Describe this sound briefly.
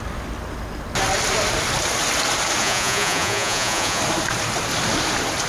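Outboard engines of two RNLI rigid inflatable lifeboats running at low speed, under a steady rushing noise of water.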